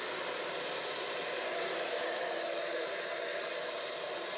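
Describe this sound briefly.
Handheld hair dryer running steadily, blowing air while hair is blow-dried.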